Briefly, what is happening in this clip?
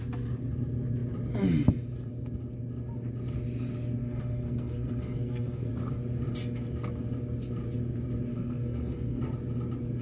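Clothes dryer running with a steady hum.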